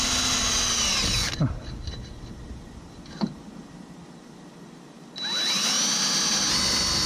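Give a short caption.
Cordless DeWalt drill boring a hole through a metal tube of a boat's top frame.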